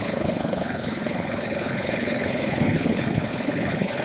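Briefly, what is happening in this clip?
Small fishing boat's motor running steadily under way, holding an even pitch.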